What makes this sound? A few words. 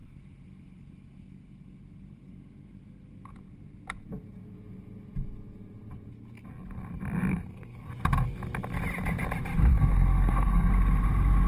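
motorcycle engine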